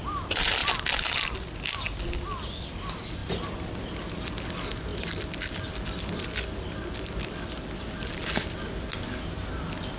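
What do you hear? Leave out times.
Crisp breadcrumb-coated fried corn dogs being handled and set down on a plate, their crunchy crust rustling and crackling in four short bursts, with small clicks between.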